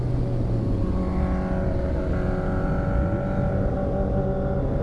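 Motorcycle engine running at a steady speed on the move, its pitch creeping slowly upward.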